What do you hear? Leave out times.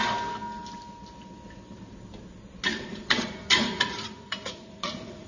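Metal spatula knocking and scraping against a metal wok while stirring shredded chicken in broth, each strike leaving the wok ringing briefly. The strikes come irregularly.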